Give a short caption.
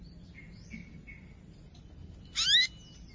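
Olive-backed sunbird singing.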